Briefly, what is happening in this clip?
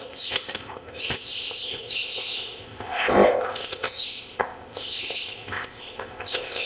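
Metal clicking and scraping of a screwdriver prying a stubborn snap ring out of the top of a 2000 KTM 300 EXC fork tube.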